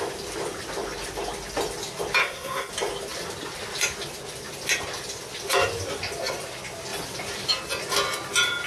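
Scattered metallic clinks and taps of a hand tool working against a sheet-aluminium bracket, about seven separate knocks with the loudest a little past halfway, and a few with a brief metallic ring near the end.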